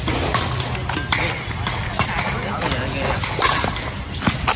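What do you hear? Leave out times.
Badminton rackets striking a shuttlecock in an outdoor doubles rally.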